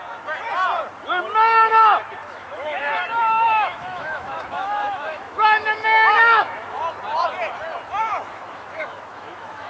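Lacrosse players and coaches shouting calls across the field: loud, drawn-out yells right at the start, about one and a half seconds in and about five and a half seconds in, with fainter shouts from other voices in between.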